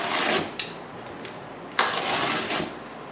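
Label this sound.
foam cutting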